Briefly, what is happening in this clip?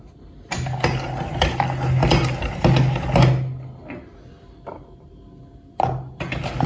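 Hand-cranked metal meat grinder crushing dry cookies.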